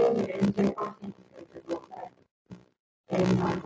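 A person talking in short phrases, with a pause about two and a half seconds in.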